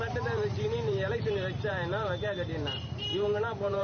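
A man talking continuously, with street traffic noise underneath.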